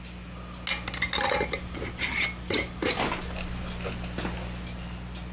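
Metal screw lid being put on a glass jar: a quick run of light clinks and clicks of metal on glass for about two seconds, then quiet handling noise.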